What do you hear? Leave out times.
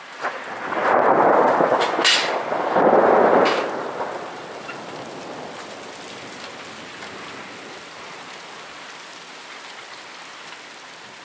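Thunderstorm: steady rain.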